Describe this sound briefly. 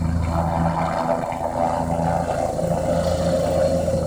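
Helicopter running on the helipad with rotors turning.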